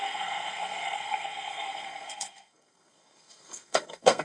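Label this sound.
toy rocket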